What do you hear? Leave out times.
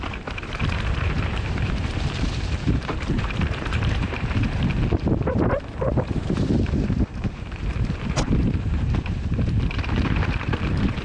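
Wind buffeting a helmet-mounted microphone during a fast mountain-bike descent, over the steady rumble of a steel hardtail's tyres rolling on a dirt trail strewn with dry fallen leaves. The noise is continuous.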